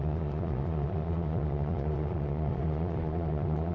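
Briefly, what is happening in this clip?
Kenworth W900L semi truck driving at a steady cruise: a steady engine drone with road and tyre noise, unchanging throughout.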